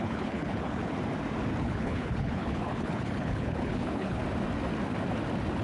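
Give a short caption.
Small waterfall pouring down a rocky, grassy slope.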